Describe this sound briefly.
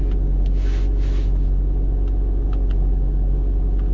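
ZAZ Chance's 1.3-litre Melitopol (MeMZ) petrol engine idling, heard from inside the cabin as a steady low rumble. A few faint clicks come from the car stereo's buttons being pressed.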